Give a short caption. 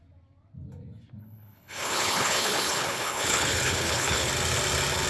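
Electric drill boring into ceramic wall tile.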